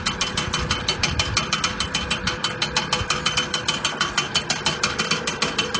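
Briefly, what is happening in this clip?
Homemade electric-motor pulley rig running: the motor hums steadily while the belt-and-pulley drive clicks in a rapid, even rhythm.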